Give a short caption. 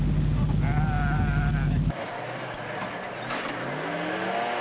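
Steady low drone of a vehicle engine running.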